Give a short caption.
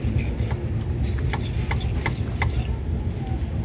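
Thin steel rod clicking against a radiator core as it is pushed down through the tubes to clear them.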